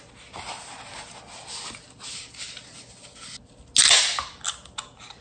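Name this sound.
plastic tub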